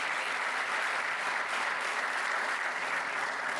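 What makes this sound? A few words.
applause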